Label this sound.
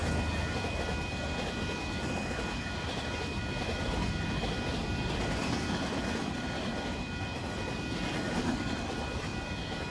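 freight train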